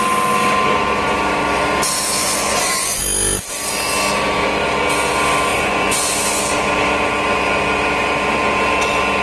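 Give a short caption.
Automated aluminium punching and cutting machine running through its cycle: a steady high-pitched motor whine.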